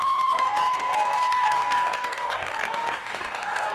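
Theatre audience applauding at the close of a stage play, with a long held tone over the clapping.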